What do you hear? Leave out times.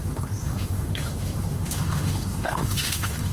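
Hands and bare feet splashing and squelching in shallow muddy water, a scatter of short wet splashes and drips over a steady low rumble.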